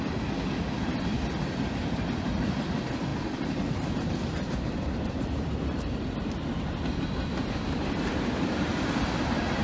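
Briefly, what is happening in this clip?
Long mixed freight train of boxcars, gondolas and autoracks rolling past close by.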